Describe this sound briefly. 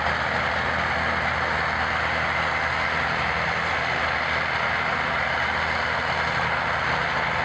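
Vintage crawler bulldozer's engine running steadily as the machine pushes dirt with its blade, a low even hum under a constant hiss.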